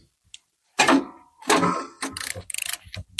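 Socket ratchet clicking in short runs as cylinder head bolts are loosened on a small overhead-valve engine, with a run of quick ticks in the second half.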